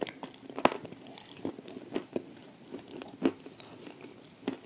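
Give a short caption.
A person biting and chewing crunchy pieces of chalk coated in wet grey clay: irregular sharp crunches.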